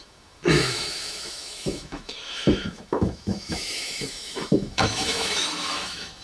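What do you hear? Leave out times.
Rustling with a few light clicks and knocks: handling noise as the camera is moved about.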